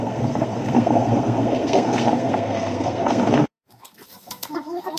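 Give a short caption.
Water poured from a plastic dipper over long wet hair, splashing steadily into a bathtub as the hair is rinsed.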